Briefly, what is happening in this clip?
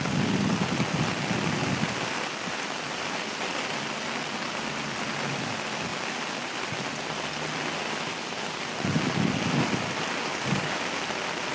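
Very heavy rain pouring onto a street and pavement, a steady dense hiss.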